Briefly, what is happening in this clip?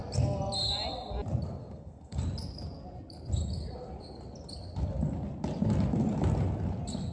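Basketball being dribbled and bounced on a hardwood gym floor during play, a run of sharp thuds echoing in a large hall, with indistinct voices of players and spectators throughout.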